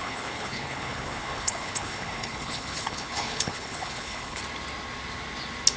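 A few short, high chip notes from small birds, scattered through, the loudest about one and a half seconds in and again near the end, over a steady faint hum and hiss.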